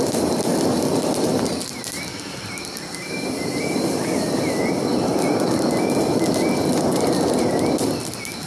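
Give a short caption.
Night chorus of frogs and insects.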